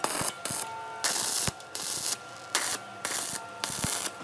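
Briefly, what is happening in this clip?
Stick (arc) welder laying a series of short tack welds on steel tubing with a coated electrode.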